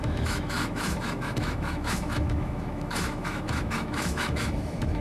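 Diamond file, coarse side, scraped by hand in quick back-and-forth strokes across the flat-mount brake boss of a carbon bike frame. It is rasping off the excess paint to bare the alloy mounting surface and make it flat.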